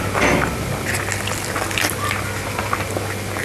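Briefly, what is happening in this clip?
Close-up eating sounds: chewing and biting with frequent short, sharp mouth clicks and smacks as bhature and shahi paneer with rice are eaten by hand, over a steady low electrical hum.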